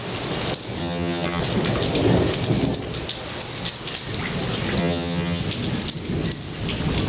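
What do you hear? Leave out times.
Monsoon thunderstorm: heavy rain falling steadily.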